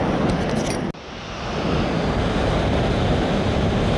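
Wind rumbling on the camera microphone over the hiss of beach surf. The noise cuts out suddenly about a second in and then swells back up.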